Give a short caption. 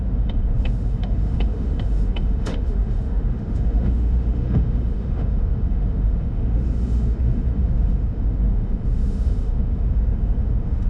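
Car engine and tyre rumble heard from inside the cabin as the car pulls away.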